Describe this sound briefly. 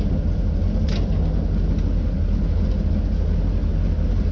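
Airboat engine idling steadily at a constant level.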